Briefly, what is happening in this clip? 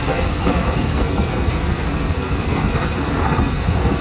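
Seibu 6000 series electric train running steadily at speed, heard from inside the driver's cab: a continuous low rumble of wheels on rail with a faint steady whine above it.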